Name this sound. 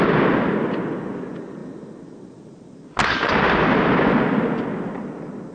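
shotgun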